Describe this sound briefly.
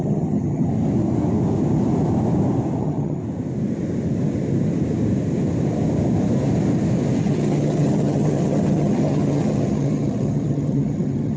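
Ocean surf breaking on a sandy beach: a steady low rush that swells and eases slowly.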